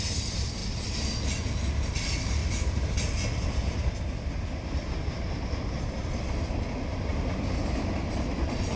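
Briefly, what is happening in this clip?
Freight train boxcars and covered hoppers rolling past: a steady low rumble of steel wheels on rail.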